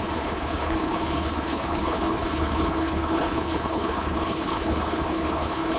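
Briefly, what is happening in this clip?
Steady drone of work-site machinery: a constant hum with a pulsing low rumble that does not change throughout.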